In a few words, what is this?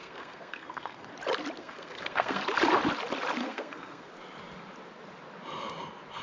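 fish splash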